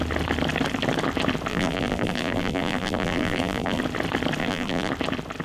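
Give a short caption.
Pot of braised tofu rolls (Shanghai 'vegan chicken') simmering in its braising liquid: dense bubbling with many small crackling pops, slowly fading.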